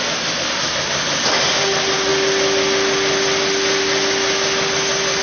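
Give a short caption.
Fibre laser cutting machine's automatic pallet changer shuttling a cut sheet, over a steady hiss of machinery.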